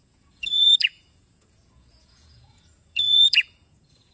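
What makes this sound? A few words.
songbird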